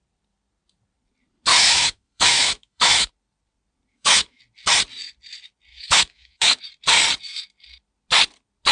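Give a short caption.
A thin plastic bag crinkling faintly as it is handled.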